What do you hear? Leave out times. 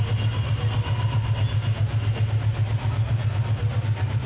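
An electric vehicle horn sounds in short blasts.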